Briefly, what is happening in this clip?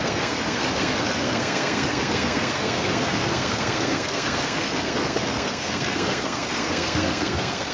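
Large hail and heavy rain falling hard on pavement and parked vehicles, a dense, unbroken hiss.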